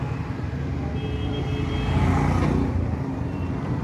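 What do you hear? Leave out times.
Street traffic.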